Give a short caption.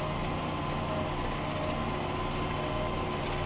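Fendt 828 Vario tractor's six-cylinder diesel running steadily under load, heard from inside the cab: an even drone with a faint steady high whine over it.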